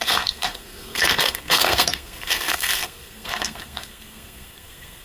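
Loose screws, bolts and nuts clinking and rattling as fingers rummage through a drawer full of small hardware. A string of short, irregular clinks, thinning out near the end.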